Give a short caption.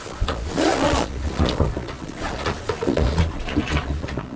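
Rustling of a waterproof sailing jacket being pulled on, mixed with irregular footsteps and knocks on the wooden floor and companionway steps of a sailboat cabin.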